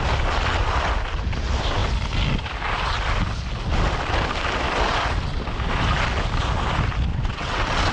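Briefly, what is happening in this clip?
Skis scraping and hissing over packed, chopped-up snow.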